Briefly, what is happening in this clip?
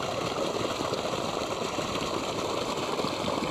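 Irrigation water gushing steadily from a pipe outlet into a muddy field channel, a continuous even rush.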